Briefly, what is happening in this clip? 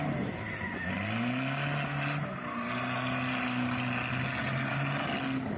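A Chevrolet Chevette's four-cylinder engine revving up and down again and again as the car drifts on a wet track, with tyre noise swelling and fading.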